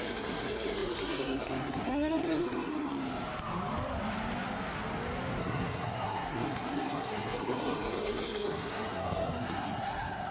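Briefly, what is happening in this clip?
Several drift cars sliding in tandem, their engines revving up and down over and over as the throttle is worked through the corners, with tyres squealing and skidding.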